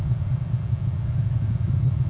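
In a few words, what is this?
bird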